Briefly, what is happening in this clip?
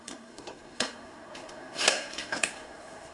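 Metal measuring spoon clinking and scraping against a measuring cup as an ingredient is added to the sugar: a few sharp knocks.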